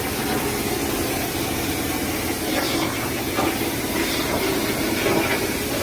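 CNC plasma cutter's torch cutting through steel sheet: the plasma arc and its compressed-air jet give a steady, even hiss.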